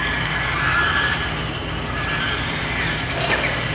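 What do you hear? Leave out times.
Radio-controlled Traxxas Rustler stadium truck driving laps.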